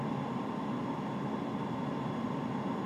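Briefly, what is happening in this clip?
Steady airliner flight-deck background noise during approach: an even rushing hiss of air with a faint steady tone running through it.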